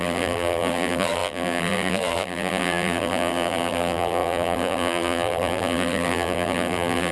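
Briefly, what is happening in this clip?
125cc two-stroke motocross bike engine running hard and revving up and down over and over, as heard from a camera mounted on the bike.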